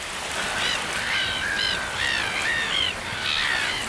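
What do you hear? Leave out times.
A steady rush of water.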